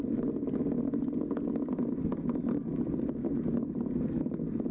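Distant rumble of the Atlas V rocket's RD-180 engine and solid rocket boosters reaching the viewing site, a steady low roar with crackling running through it.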